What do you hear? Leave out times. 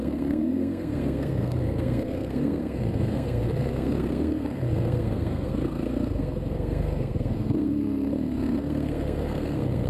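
Dirt bike engine running hard, its pitch rising and falling over and over as the throttle is worked.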